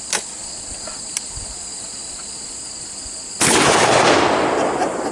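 A single shot from a Fed Arm SS12 single-shot break-action 12-gauge shotgun, about three seconds in, with a sudden loud crack that dies away over about two seconds. Two light clicks come before it.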